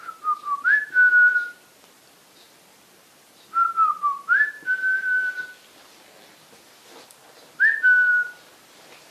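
A person whistling a two-note call three times: a short falling note, then a jump to a higher note that dips slightly and is held. The third call is shorter, only the higher note. It is a whistle to rouse the sleeping dog.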